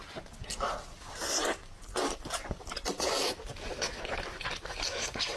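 Close-up eating sounds of kiln-roasted chicken: chewing and lip smacks with irregular sharp clicks, and short rustling tears as the meat is pulled apart by plastic-gloved hands.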